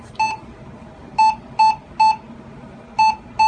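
A Lenovo ThinkCentre M58 desktop sounding a power-on error beep code: short, high, identical beeps in repeating groups of three, with about a second's pause between groups. The computer is failing to start, with no video on the monitor.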